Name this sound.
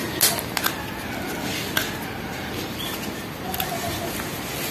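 cable handling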